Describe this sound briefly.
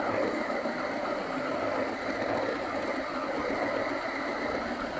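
OO-gauge model train running on its track, heard from on board: a steady whir of the small electric motor and rattle of the wheels.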